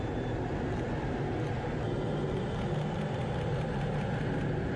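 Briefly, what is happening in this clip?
Steady, loud rush of jet engine and airflow noise heard aboard a Blue Angels jet flying in close formation.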